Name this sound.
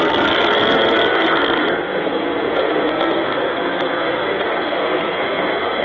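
balloon burner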